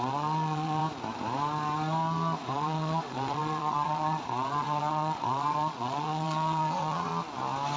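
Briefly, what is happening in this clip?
Homemade circular saw bench ripping teak, its motor running steadily while the pitch dips again and again as the blade takes the wood.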